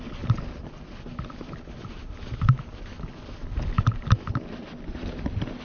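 Giant Talon 3 mountain bike rolling fast down a dirt trail: a steady rush of tyre noise and wind on the microphone, broken by sharp knocks and rattles from the bike over bumps, the loudest about two and a half seconds in and again around three and a half seconds in.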